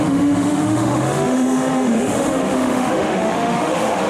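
High-horsepower drag car engine revving hard in repeated rising sweeps, with tyre squeal from a burnout.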